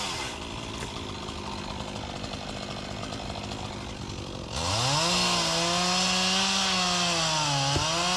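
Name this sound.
chainsaw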